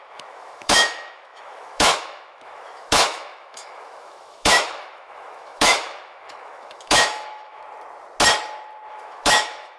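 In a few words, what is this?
pistol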